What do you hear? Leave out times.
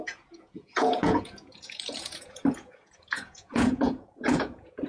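A clear plastic bag crinkles and rustles in irregular bursts as a fan-mounted water-cooler radiator wrapped in it is handled inside a PC case, with a few sharp clicks and knocks among the rustling.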